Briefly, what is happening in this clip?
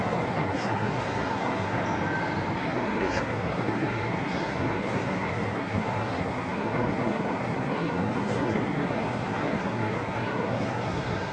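Steady whine of radio-controlled model trucks' electric motors and gear drives over a constant din, with a few faint clicks.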